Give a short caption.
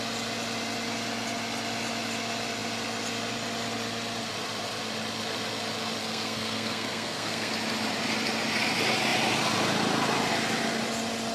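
An engine idling steadily.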